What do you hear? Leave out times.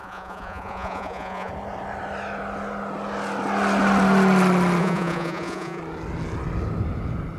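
RC Hawker Sea Fury model's Moki 250cc five-cylinder radial engine, turning a large five-bladed propeller through a planetary gear, running at a steady note in flight.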